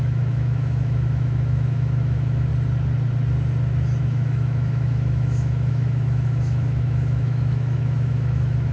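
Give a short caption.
A cat purring close to the microphone: a steady, low, even rumble.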